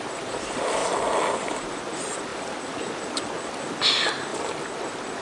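A river flowing over rocks, a steady rushing hiss, with a brief louder breathy burst about three and a half seconds in.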